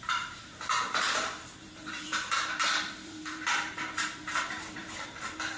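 A bathtub being scrubbed by hand: a series of quick rubbing strokes against the tub at irregular intervals, over a faint steady hum.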